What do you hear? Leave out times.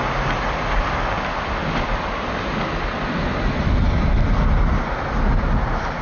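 Road traffic noise: a steady hiss of passing vehicles with irregular bursts of low rumble.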